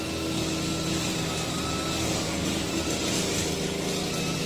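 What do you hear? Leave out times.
Two backpack brush cutters running steadily, their engines wavering slightly in pitch as the trimmer heads cut grass.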